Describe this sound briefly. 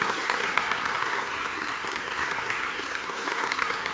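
The last piano note fades.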